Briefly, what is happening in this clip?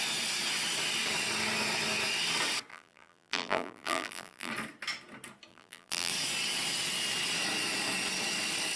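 Old benchtop table saw ripping a weathered driftwood log, the blade cutting with a loud, steady sawing noise.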